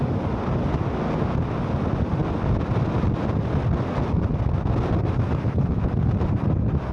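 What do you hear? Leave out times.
Car driving along a winding road: steady engine and tyre rumble, with wind buffeting the microphone.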